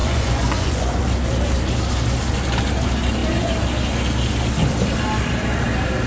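Steady rushing background noise, like a running tap, over a low hum, with faint voices. A faint click or two comes from the knife, but its slicing through the tuna is not distinct.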